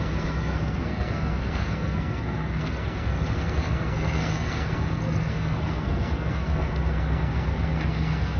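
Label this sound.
boat engine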